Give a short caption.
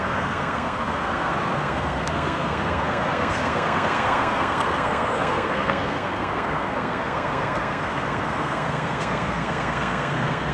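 Steady road traffic noise.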